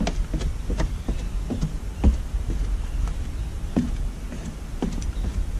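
Footsteps going down wooden stairs, about two steps a second, each a short thud with a sharp knock, over a steady low rumble.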